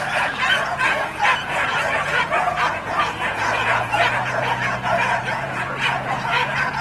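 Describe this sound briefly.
A pack of leashed boar-hunting dogs barking and yelping all at once, many short calls overlapping without a break.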